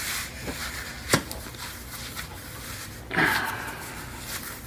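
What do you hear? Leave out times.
Neoprene Rehband knee sleeve being tugged up a bare leg by hand: soft, irregular rubbing and swishing of the sleeve against skin.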